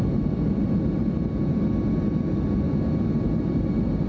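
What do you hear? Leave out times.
Steady in-flight cabin noise of a Boeing 737-500: the even, low drone of its CFM56-3 jet engines and the airflow over the fuselage, heard from a window seat.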